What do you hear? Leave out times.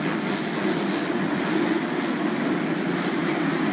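Pack of 250cc four-stroke supercross bikes racing around an indoor stadium track, their engines blending into a steady, echoing din, with voices mixed in throughout.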